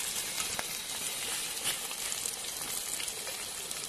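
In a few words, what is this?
frying food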